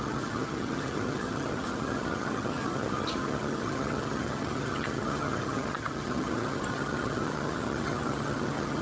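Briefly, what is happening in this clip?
Diesel truck engine idling steadily.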